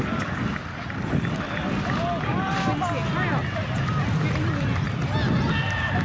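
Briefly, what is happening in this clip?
Scattered, indistinct shouts and calls from players and spectators at a junior rugby league game, over a steady low rumble of wind on the microphone.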